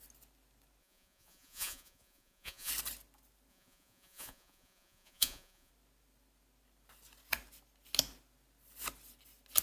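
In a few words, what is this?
card pack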